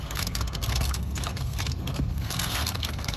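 Paper bag crinkling and rustling close up in irregular crackles, over a steady low rumble inside a car cabin.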